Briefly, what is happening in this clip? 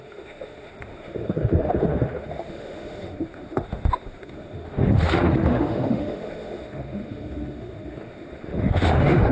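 Scuba regulator exhaust bubbles from the diver holding the camera, heard underwater.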